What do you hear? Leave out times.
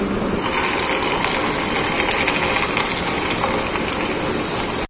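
Jalebi batter sizzling and bubbling in hot oil as it is piped in and deep-fries, with scattered small pops.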